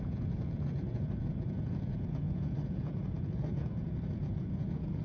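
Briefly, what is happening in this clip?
Jet airliner's engines at takeoff power heard from inside the cabin: loud, steady, deep engine noise through the takeoff roll and liftoff.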